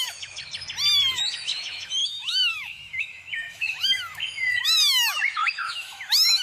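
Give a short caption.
Small birds chirping and whistling almost without pause.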